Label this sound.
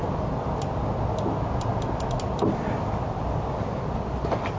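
clicks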